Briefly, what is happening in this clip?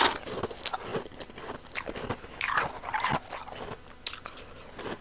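A person biting and chewing powdery chunk ice close to the microphone. The crisp crunches come irregularly.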